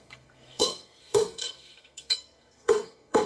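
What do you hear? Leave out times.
Mallet blows tapping a needle bearing into its seat in a Bajaj CT 100 aluminium gearbox casing.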